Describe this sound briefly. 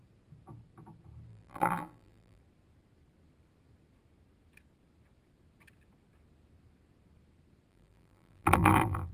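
A few scattered knocks and thumps.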